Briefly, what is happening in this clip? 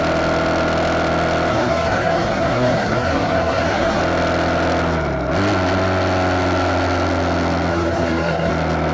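RPS Hawk 250's single-cylinder engine running under way through a de-catted CRF230 exhaust, heard from a handlebar-mounted camera.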